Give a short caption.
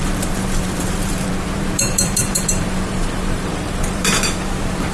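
Wire whisk beating a thin batter in a glass bowl, its wires ticking lightly against the glass over a steady low hum.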